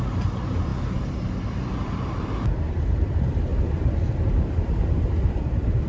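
Steady low rumble of a moving vehicle, which cuts off abruptly at the end.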